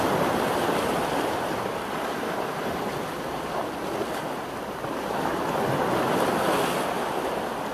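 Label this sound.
ocean waves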